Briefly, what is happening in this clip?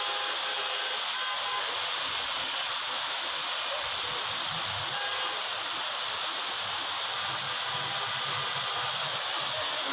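Heavy rain falling steadily, a dense even hiss of a downpour on a street.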